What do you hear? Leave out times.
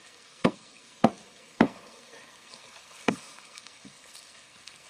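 Hand tool striking a wooden concrete form.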